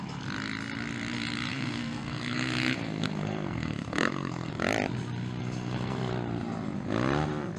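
Motocross dirt bike engines revving, the pitch holding steady for a second or two and then climbing and dropping with throttle and gear changes, with a few short sharp cracks in between.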